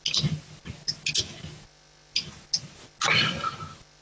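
A handful of faint, sharp clicks, scattered irregularly, as a computer is worked, with one slightly longer noise about three seconds in.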